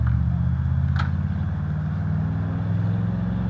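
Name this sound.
vehicle engine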